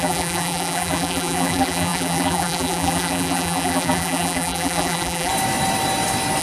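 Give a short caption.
Steady machine hum: a constant high whine over a low, shifting rumble, with a few faint ticks.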